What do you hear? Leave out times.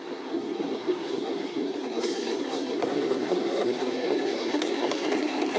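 Two coupled EF65 electric locomotives running light.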